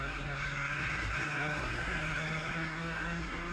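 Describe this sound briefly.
Spec Miata race car's four-cylinder engine heard from inside the cockpit, at racing revs under load.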